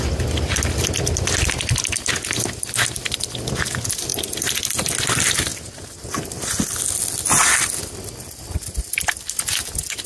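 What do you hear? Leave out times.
Toulouse goose dabbling its bill in a shallow muddy puddle.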